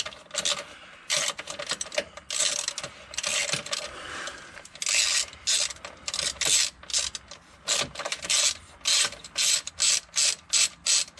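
Socket ratchet clicking through many short strokes as it undoes a lower engine-mount bolt, the strokes coming faster near the end as the bolt frees up.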